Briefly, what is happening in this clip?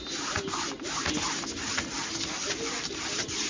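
A wide paintbrush scrubbing acrylic wash over a board.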